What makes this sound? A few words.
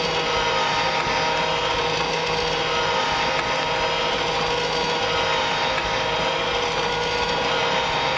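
toy motor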